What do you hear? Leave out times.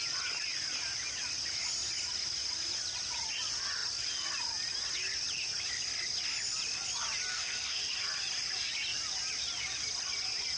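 Wild birds chirping and calling all around over a steady high drone.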